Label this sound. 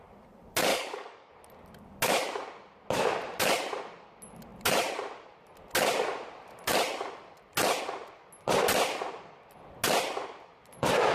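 pistol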